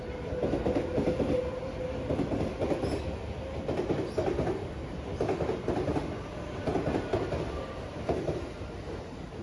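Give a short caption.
Mumbai suburban local electric multiple-unit train running past and pulling out. Its motor whine rises slowly in pitch as it picks up speed, over a rhythmic clatter of wheels on the rails.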